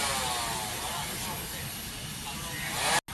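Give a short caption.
A steady low engine drone with people talking over it.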